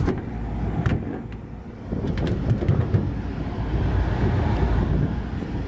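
A few clicks and knocks as the sheet-metal access panel of a rooftop packaged HVAC unit is handled and opened, over a steady low rumble.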